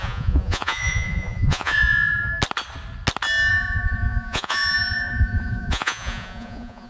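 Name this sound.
gunshots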